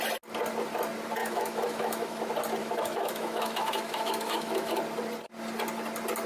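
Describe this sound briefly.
Hand file rasping back and forth along the grooves of a hand-carved mahogany barley twist, in quick, steady, repeated strokes, with a few brief breaks.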